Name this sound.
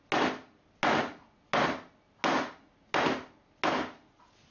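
jar tapping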